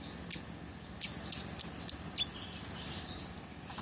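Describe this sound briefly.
Blood-breasted flowerpecker (cabai gunung) giving sharp, very high, thin chip calls and short chittering runs in irregular bursts.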